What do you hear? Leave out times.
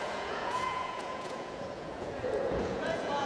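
Shouting voices echoing in a large sports hall, with scattered sharp thuds from boxing gloves and feet on the ring canvas.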